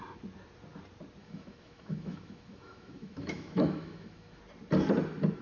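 A rubber V-belt being worked by hand onto a mower's engine pulley, with low rubbing and handling noise and two short clunks, one a little under three and a half seconds in and one about four and a half seconds in, as the belt goes on.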